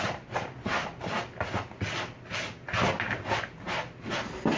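A spoon stirring a dry muffin mix of flour with shredded carrots and apple, raisins, walnuts and coconut in a plastic mixing bowl, coating the moist ingredients in flour. Soft scraping strokes come about two a second, turning to a steadier rustle near the end.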